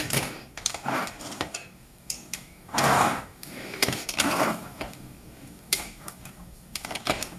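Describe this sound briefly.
Cosmetics gift box being unpacked by hand: rustling of packaging and padding with light clicks and clatter of bottles and pots being moved, in irregular bursts.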